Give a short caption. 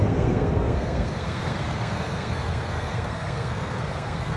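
Waves from a rough sea breaking and washing on the shore in a steady rushing noise, with wind rumbling on the microphone.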